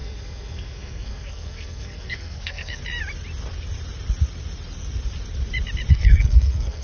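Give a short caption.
Steady high-pitched drone of crickets or similar insects.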